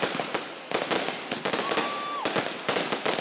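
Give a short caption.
Fireworks launching and bursting overhead in a rapid, continuous string of sharp pops and bangs.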